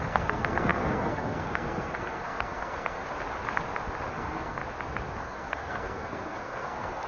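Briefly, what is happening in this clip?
Bicycle riding over brick paving: steady tyre rumble with many small rattling clicks, mixed with wind noise on the microphone.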